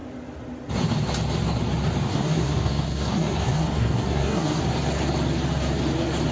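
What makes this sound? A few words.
boat engine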